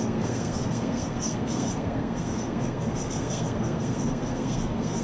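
Marker pen writing on a whiteboard: faint squeaks and scratches in short strokes as the words are written.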